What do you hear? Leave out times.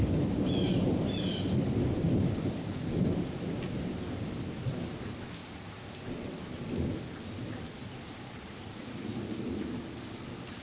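Thunderstorm with steady rain falling.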